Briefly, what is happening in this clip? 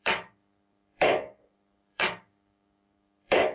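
Small neodymium magnetic balls snapping together: sharp single clicks and quick rattling runs of clicks.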